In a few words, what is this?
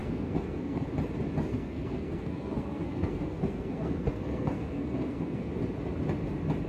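train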